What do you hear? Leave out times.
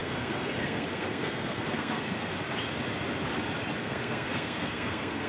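A loaded train of bogie grain hopper wagons rolling steadily past, steel wheels rumbling and clicking over the rail joints, with a faint high wheel squeal.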